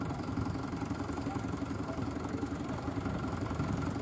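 Vintage tractor engine running steadily with threshing machinery working alongside, a continuous fast-pulsing mechanical drone.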